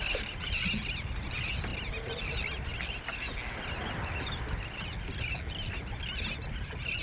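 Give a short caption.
Birds calling over and over in short chirps, over a steady low rumble.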